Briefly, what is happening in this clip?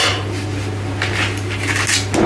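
Laundry being handled at a front-loading washing machine: a few separate knocks and clunks of the door and drum.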